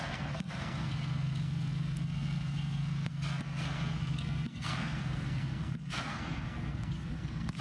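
A WWII Stuart light tank's engine drones steadily as the tank moves. Sharp blank-fire gunshots crack out over it at irregular intervals, about seven in all.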